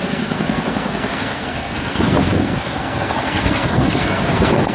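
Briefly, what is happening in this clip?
Display aircraft flying past overhead: a loud engine sound with a high whine. Its pitch slides down as it goes by, and the sound eases off somewhat after the pass.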